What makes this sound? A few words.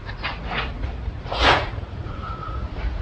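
scraping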